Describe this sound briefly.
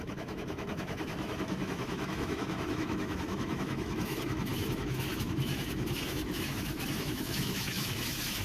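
Automatic car wash heard from inside the car.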